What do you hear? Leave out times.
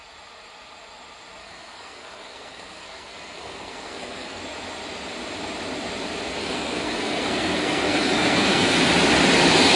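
Passenger train arriving on an electrified line. The rolling noise builds as it approaches.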